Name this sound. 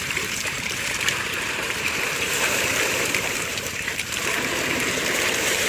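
water splashing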